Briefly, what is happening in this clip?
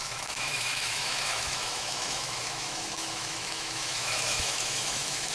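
Potato tikkis sizzling steadily in oil on a hot tawa over low heat, as more patties are laid down one after another.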